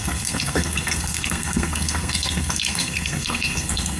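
Oil sizzling softly with many small scattered crackles as a besan-battered stuffed bread pakora fries on a low flame.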